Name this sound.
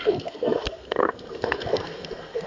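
water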